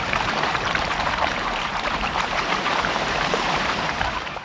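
Surf washing over a round-pebble beach: a steady rush of water thick with the fine crackle of rolling pebbles. It cuts off suddenly near the end.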